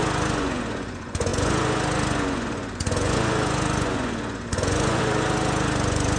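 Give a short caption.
Small push-mower engine running on starting fluid, surging.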